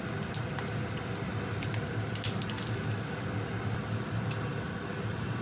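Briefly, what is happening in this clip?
Bacon sizzling and crackling in a nonstick frying pan: a steady hiss thick with sharp pops.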